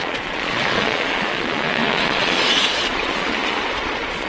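Small waves washing steadily against the reservoir shore, with a brief louder hiss about two seconds in.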